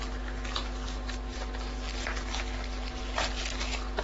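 A small cardboard box being handled, giving a few faint scattered ticks and taps over a steady low electrical hum.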